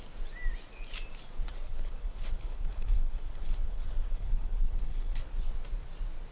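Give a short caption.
Knife cutting a red onion on a wooden cutting board.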